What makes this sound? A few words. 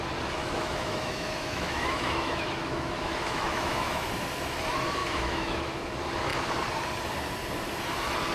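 vacuum mop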